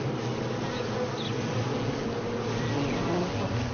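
Honeybees buzzing together in a steady hum.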